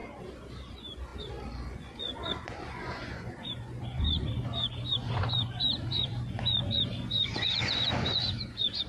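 Domestic chicks peeping: short, high, falling peeps, sparse at first, then louder and coming fast and thick toward the end as a chick is picked up in a hand.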